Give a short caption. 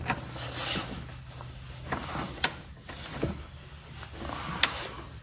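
Ratcheting click-type torque wrench being worked on a suspension bolt: scattered, irregular ratchet clicks and metal knocks as it is pulled and reset.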